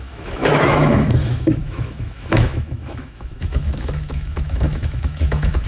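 A loud rustle, then a couple of sharp knocks, then a run of rapid light clicks and taps.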